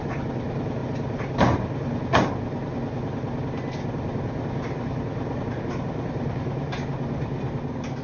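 Steady low hum of running laundry machines, with two sharp knocks about one and two seconds in from a dryer door being pushed shut.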